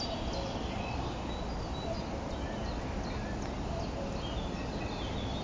Ambience in the forest at a pool of water created by beaver dams placed on a small stream. Very serene place. Lots of different birds chirping as well as frog croak. Rustle of dry rushes on the pond. (roland r-07)